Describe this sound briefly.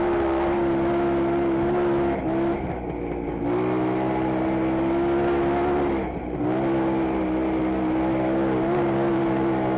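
WSK 125's single-cylinder two-stroke engine running under throttle on a ride, its pitch shifting with speed and dipping briefly several times as the throttle is eased.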